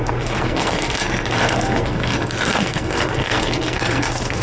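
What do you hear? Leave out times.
Clear plastic packaging bags around bundled cables crinkling and rustling irregularly as they are handled, over a faint steady low hum.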